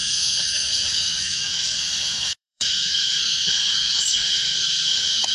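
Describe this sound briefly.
Steady chorus of insects, a high drone at several pitches at once.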